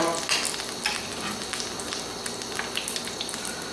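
Hot cooking oil at about 325 °F in a cast-iron pot sizzling faintly, with scattered small pops and crackles.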